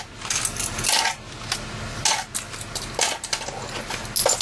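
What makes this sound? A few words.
keychains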